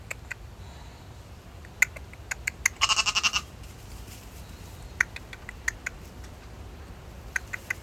Soundscapes > Nature
Bottlefeeding Lance 04/28/2023
Bottle feeding baby lamb
Baby-lamb, bootle-feeding, farmland, field-recordings